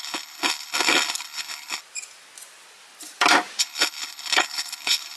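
A few faint snips of small craft scissors trimming a paper cut-out, then one louder knock about three and a half seconds in as the scissors are put down on the work surface.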